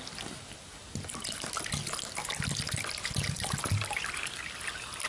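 Wet sloshing and squishing of a hand working through a bowl of watered-down clear-glue and borax slime, with water poured in from a plastic pop bottle to thin it. The splashing starts about half a second in and runs until shortly before the end.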